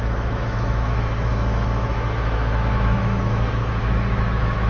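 John Deere 6300 tractor's four-cylinder diesel engine running steadily as the tractor drives along, a constant low drone heard from the cab with its door open.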